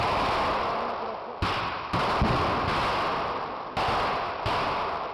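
Blank gunfire: several loud shots in quick succession, a second or less apart, each overloading the microphone and dying away slowly.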